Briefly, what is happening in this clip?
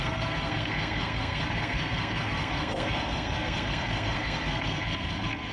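Machinery running steadily with a fast, even pulsing beat.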